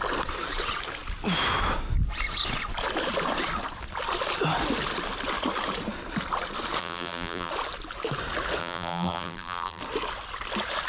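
A hooked wels catfish thrashing and splashing in the shallows at the river's edge, in repeated surges, the loudest about one, four and nine seconds in.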